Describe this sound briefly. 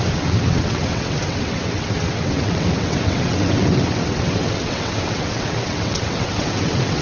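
Steady heavy rain from a severe thunderstorm, a constant hiss with many small drop ticks striking a surface.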